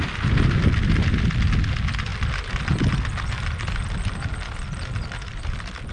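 Wind buffeting the action-camera microphone in gusts, with a low rumble that eases off about halfway through. Underneath is a steady hiss full of fast, dense clicking.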